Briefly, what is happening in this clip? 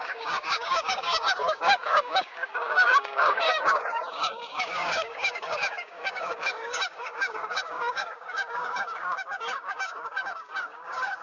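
A dense, continuous chorus of honking bird calls from a large flock, used as a 3D-audio demonstration of a sound moving in a circle around the listener's head.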